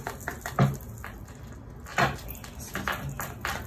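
A deck of tarot cards being shuffled by hand: a run of short card clicks and flicks at uneven spacing, with one sharper knock about two seconds in.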